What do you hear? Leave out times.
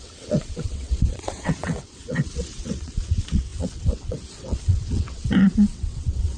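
Pigs grunting often in short low grunts as they graze.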